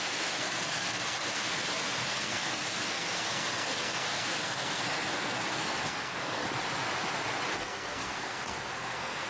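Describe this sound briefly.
Small mountain waterfall, a creek cascading over rocks, giving a steady rush of water.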